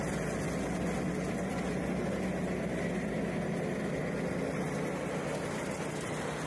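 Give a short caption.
Small engine-driven stationary thresher running steadily while dried soybean plants are fed in for threshing.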